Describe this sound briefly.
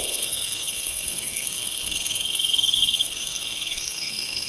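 Night-time woodland chorus of calling insects or frogs.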